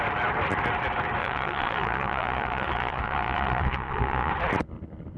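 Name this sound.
radio static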